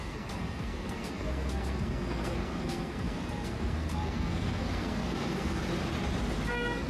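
Street traffic with a steady low rumble of passing vehicles, and a short high beep about six and a half seconds in.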